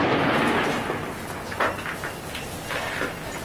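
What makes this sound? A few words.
gunshot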